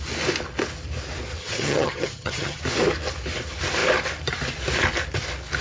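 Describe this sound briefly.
Hands squeezing, kneading and pressing slime, giving a dense run of crackling, popping clicks.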